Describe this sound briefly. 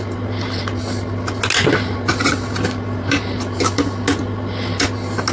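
Irregular light clicks and taps of a small metal Tonka toy truck body and its parts being handled and worked apart by hand, with a faint steady hum underneath.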